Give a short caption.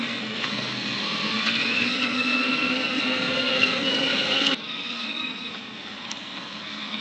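The electric drive motors and gearboxes of a SopBost 24V kids' ride-on UTV whining as it drives, the pitch rising slowly as it picks up speed.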